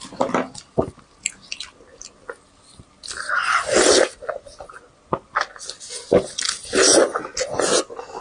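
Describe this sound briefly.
Close-miked eating of braised sheep's head.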